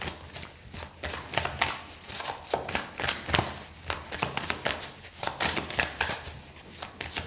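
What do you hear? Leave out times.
A tarot deck being shuffled by hand: a continuous run of quick, irregular card clicks and slaps, with brief pauses.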